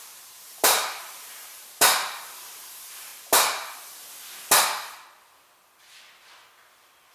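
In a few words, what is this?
spray gun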